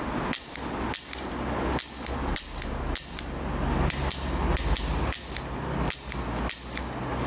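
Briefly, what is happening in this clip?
Plastic shutter of a Recesky twin-lens reflex kit camera being fired over and over by hand.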